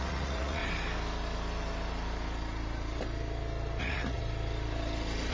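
Small gasoline engine of an Eastonmade hydraulic log splitter running steadily, with a couple of faint short knocks a little past the middle.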